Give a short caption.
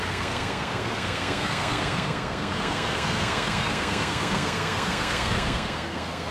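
A small river cascade with water rushing over stepped rock ledges, a steady rushing noise.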